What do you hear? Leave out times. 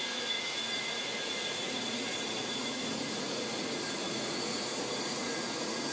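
Boeing 737 jet engines at taxi power: a steady high whine with several held tones over a rushing roar.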